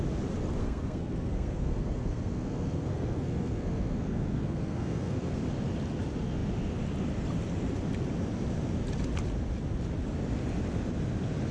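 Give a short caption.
Surf and wind on the microphone, steady throughout.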